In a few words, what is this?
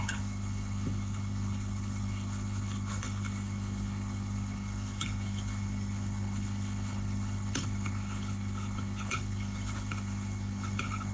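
hand tools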